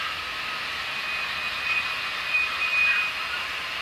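Simulated GE diesel engine sound from the Tsunami sound decoders in HO scale Atlas U30C and U23B locomotives, played through small onboard speakers: a steady engine drone with a thin high tone held from about a second in until past three seconds.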